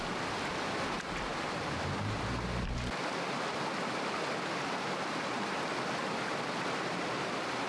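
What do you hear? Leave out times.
Small mountain stream running steadily over rocks and a shallow riffle: a constant, even rush of water.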